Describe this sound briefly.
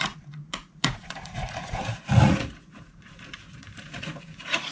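Scattered clicks, taps and light scraping of hands handling a vintage RC car's hard, brittle Lexan plastic body.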